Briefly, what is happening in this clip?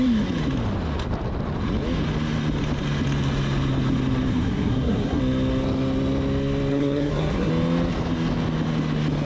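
Sport motorcycle engine heard from the rider's position.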